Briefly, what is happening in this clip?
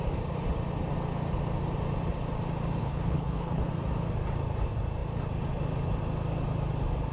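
A 97cc motorbike engine running steadily at cruising speed, with road noise.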